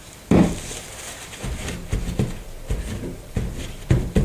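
Hand handling of art materials on a tabletop: one sharp knock about half a second in, then soft, irregular rubbing and scuffing as a crumpled tissue is pressed and dabbed onto the painting.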